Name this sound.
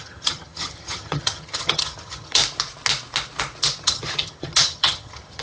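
spatula stirring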